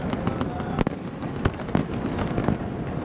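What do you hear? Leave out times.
Fireworks display going off: a continuous crackle and hiss with many sharp bangs scattered through it.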